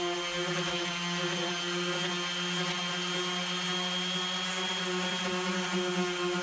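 Electric power sander running steadily on the boat's fiberglass hull, with a constant motor whine.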